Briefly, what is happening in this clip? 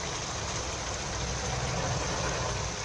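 Gram-flour dough spiral deep-frying in hot oil in a pan: a steady sizzle of bubbling oil.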